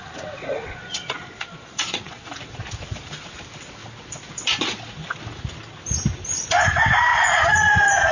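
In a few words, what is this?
rooster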